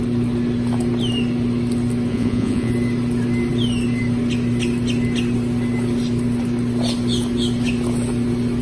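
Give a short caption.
A steady low hum runs underneath.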